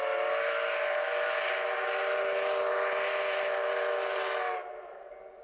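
Steam whistle of the C56 160 steam locomotive blowing one long blast. Its pitch rises slightly as it opens, and it stops about four and a half seconds in.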